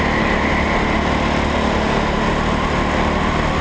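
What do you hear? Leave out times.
Rental go-kart's small engine running hard through a race lap, heard from a camera mounted on the kart: a loud, steady drone that never lets up.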